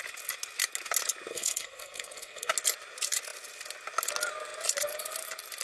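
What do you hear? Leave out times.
Chef's knife cutting through crisp green bell peppers on a plastic cutting board.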